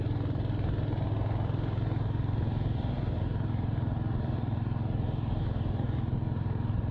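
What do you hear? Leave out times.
Royal Enfield Hunter 350 motorcycle under way at a steady speed, its single-cylinder engine holding an even, unchanging note throughout.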